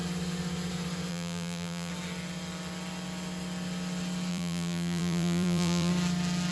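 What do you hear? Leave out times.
TBS Discovery quadcopter's brushless motors and propellers running with a steady buzzing whine.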